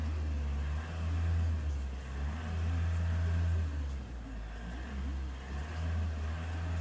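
Mercedes-Benz car's engine running, a steady low hum that swells and dips several times.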